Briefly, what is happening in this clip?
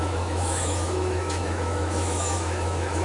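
Steady low hum of pewter-casting workshop equipment.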